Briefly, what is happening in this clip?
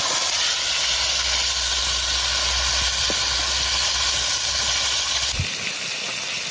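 Pieces of dressed quail frying in hot oil in a steel karahi.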